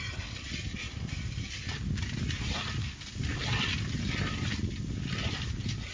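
Hot oil bubbling and sizzling in a large wok as a ladle stirs food in it, over a constant low rumble.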